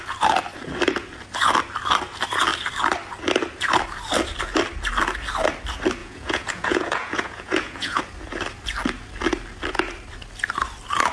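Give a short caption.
Hard clear ice cubes being bitten and chewed close to the microphone.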